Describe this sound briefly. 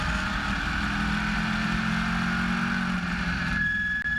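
SK Lite Modified race car's engine running at speed, heard from inside the cockpit.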